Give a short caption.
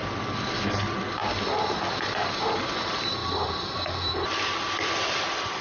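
Wooden spatula stirring noodles in broth in a metal wok, with a low sizzle and about seven sharp clicks as the spatula knocks against the pan.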